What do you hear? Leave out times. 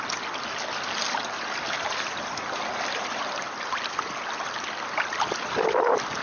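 Water trickling and rushing along the hull of a Beneteau First 20 sailboat under way.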